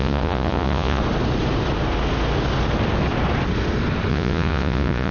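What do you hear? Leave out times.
Kart engine running steadily at racing speed, with wind buffeting the microphone.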